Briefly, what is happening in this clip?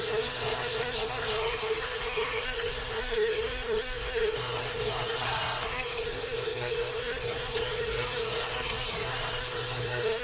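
Harbor Freight disc sander running with a shop vac hooked to it for dust extraction, a steady whine as poplar frame ends are sanded.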